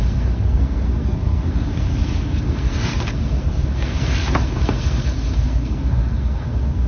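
Wind buffeting the microphone: a steady, uneven low rumble, with a few faint clicks.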